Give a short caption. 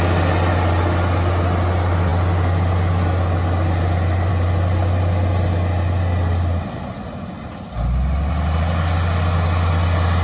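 Crawler bulldozer's diesel engine running hard as the dozer pushes soil with its blade, a steady low engine note.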